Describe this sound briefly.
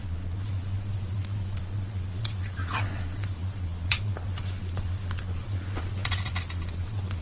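Washi tape being peeled off its roll and handled on paper.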